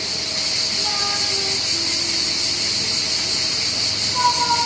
Saintes-Maries-de-la-Mer, Frankreich - Château d'Avignon en Camargue - Sound art work by Emma Dusong, 'Le domaine des murmures # 1'.
Château d'Avignon en Camargue - Sound art work by Emma Dusong, 'Le domaine des murmures # 1'.
From July, 19th, to Octobre, 19th in 2014, there is a pretty fine sound art exhibiton at the Château d'Avignon en Camargue. Titled 'Le domaine des murmures # 1', several site-specific sound works turn the parc and some of the outbuildings into a pulsating soundscape. Visitors are invited to explore the works of twelve different artists.
In this particular recording, you hear a sound art work by Emma Dusong, the sonic contributions of several unidentified crickets, still the drone of the water pump from the machine hall in the distance, as well as distant traffic and the chatter and laughter of some visitors passing by.
[Hi-MD-recorder Sony MZ-NH900, Beyerdynamic MCE 82]